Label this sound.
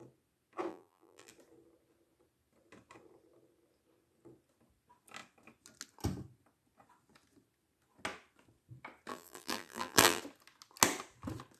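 plastic packaging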